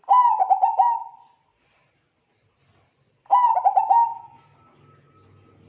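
Zebra dove cooing: two phrases about three seconds apart, each a quick run of five or six rolling coo notes lasting about a second.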